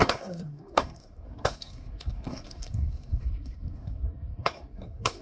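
Sharp clacks of stone knocking on stone while a dry-stone wall is built, about five strikes at irregular intervals.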